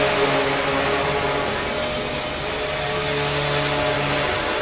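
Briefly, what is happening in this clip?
Small electric radio-controlled model plane, its motor and propeller buzzing steadily in flight, the pitch shifting up and down a little with the throttle.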